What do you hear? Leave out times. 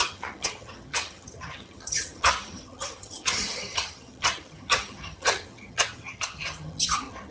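Close-miked chewing of rice.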